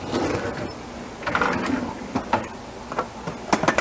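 Metal kitchen utensils clattering and clinking as someone rummages through a crowded utensil drawer, with a cluster of sharper clinks near the end.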